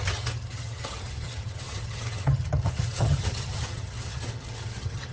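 Clear plastic packaging crinkling and rustling as a foam roller pad is handled and unwrapped, with a few dull knocks close together about two and a half seconds in.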